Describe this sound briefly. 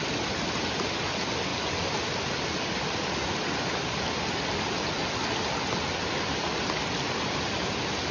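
Small mountain creek running over rocks beneath a plank footbridge.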